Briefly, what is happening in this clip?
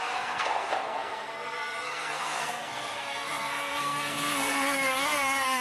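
Renault Clio rally car engine at full throttle, its pitch climbing through the gears.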